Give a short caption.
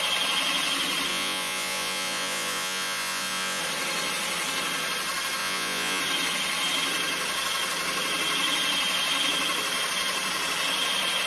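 Cordless 18V drill with a right-angle attachment spinning a foam polishing pad, running steadily as it buffs cutting compound over a plastic headlight lens. Its high whine swells and eases now and then as the pad is pressed and moved across the lens.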